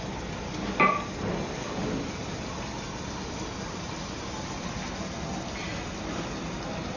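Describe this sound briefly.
Liquid nitrogen hissing and sputtering steadily as it pours from a dewar's withdrawal hose into a stainless steel cup, boiling off on contact with the warmer metal.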